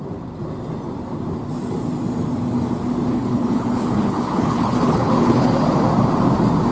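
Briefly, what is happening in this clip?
CrossCountry Class 170 Turbostar diesel multiple unit running past along the platform.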